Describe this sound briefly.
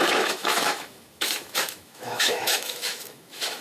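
Crumpling and rustling as garbage and carpet scraps are gathered up by hand, with scattered crackles and knocks.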